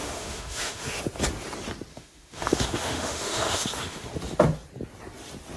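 Close rustling and soft knocks of a person moving in front of a phone's microphone: a coat's fabric rustling, the phone being handled, and a few light steps, with a brief lull about two seconds in.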